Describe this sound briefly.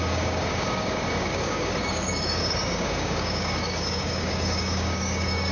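SNCF CC 72100 diesel locomotive's engine running with a loud, steady deep drone as it hauls its coaches along the platform.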